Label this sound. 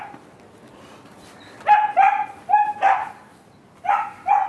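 dog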